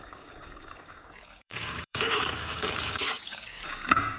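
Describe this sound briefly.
Wet mint paste cooking in oil in an aluminium kadai: a faint sizzle.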